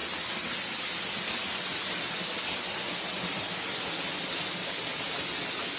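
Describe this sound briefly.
The Millomeris waterfall.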